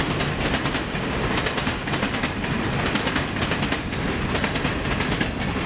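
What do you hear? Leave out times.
Freight train's covered hoppers and boxcars rolling past, steel wheels running on the rails in a steady, loud noise.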